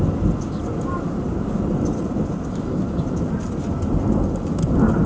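Thunder rumbling low during a thunderstorm, swelling just after the start and again near the end, with a faint patter of rain.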